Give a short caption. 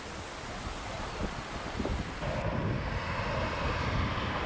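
Surf breaking and washing up a sandy beach, with wind rumbling on the microphone.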